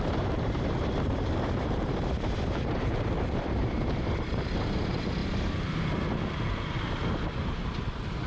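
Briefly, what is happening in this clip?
Hero Xpulse 200's single-cylinder engine running steadily as the motorcycle is ridden, mixed with wind rushing over the microphone.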